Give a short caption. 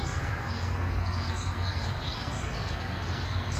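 Outdoor ambience: small birds chirping in short, scattered calls over a steady low hum and an even background hiss.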